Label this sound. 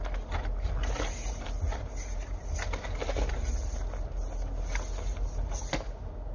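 pigeon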